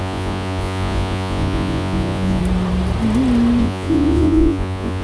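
Steady heavy rain. From about one and a half seconds in, a man hums a slow tune over it.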